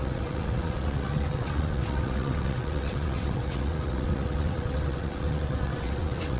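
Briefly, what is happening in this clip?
A river boat's engine running steadily under way, a constant low drone with a steady hum, over water rushing past the hull.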